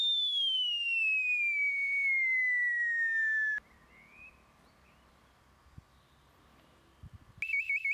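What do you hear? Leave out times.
A rowan may-pipe, a spring bark whistle, being blown.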